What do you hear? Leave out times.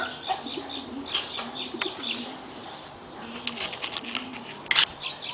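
Outdoor birdsong.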